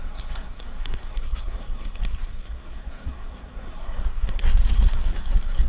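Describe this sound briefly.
Mountain bike ridden fast over a gravel forest trail: wind buffeting the microphone in a surging low rumble, with tyre crunch and short rattles and clicks from the bike over bumps.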